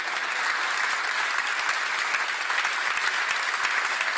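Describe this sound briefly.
Concert audience applauding: dense, steady clapping from a full hall that runs on without a break.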